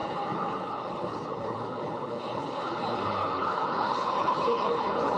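Quad roller skate wheels rolling on a hard sports-hall floor, a steady rumble mixed with the voices of a crowd in a large hall, growing a little louder toward the end.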